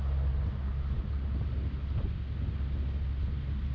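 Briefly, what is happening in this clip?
Outboard motor of a small boat running steadily under way, a constant low drone, with wind buffeting the microphone and water rushing along the hull.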